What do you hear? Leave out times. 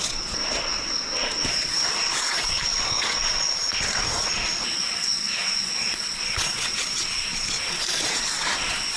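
Night insects keep up a steady high-pitched trill that drops out briefly a few times.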